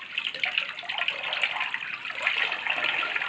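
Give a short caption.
Soaked beaver hide being squeezed and wrung by hand over a tub of alum tanning solution: liquid splashes and runs back into the tub in several rushes.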